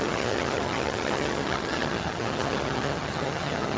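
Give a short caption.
Loud, steady rush of wind on the microphone from a moving vehicle on a road.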